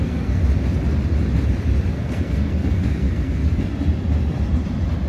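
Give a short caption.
Railway train running on the track, a heavy steady low rumble.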